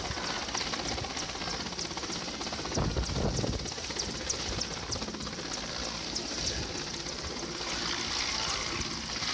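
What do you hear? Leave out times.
Mil Mi-8-family twin-turbine transport helicopter running steadily with a fast rotor chop and turbine whine as it hovers low, descends and settles onto the ground.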